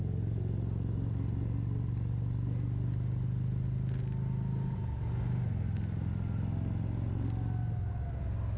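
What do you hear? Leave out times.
2023 Indian Roadmaster's Thunderstroke 116 V-twin engine running steadily under way.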